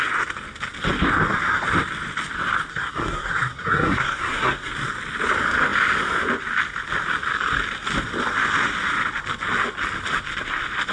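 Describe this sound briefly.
Fire hose nozzle spraying water in a steady hiss, over irregular knocks and scrapes as burned camper debris is pulled apart.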